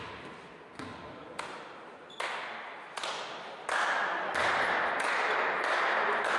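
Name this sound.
clapping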